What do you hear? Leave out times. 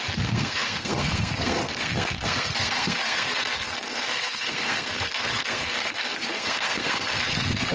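Crackling and rustling noise on the X-UAV Talon drone's onboard camera as the airframe is handled, with scattered clicks.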